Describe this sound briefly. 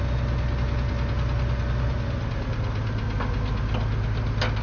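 Tractor's diesel engine idling with a steady low hum.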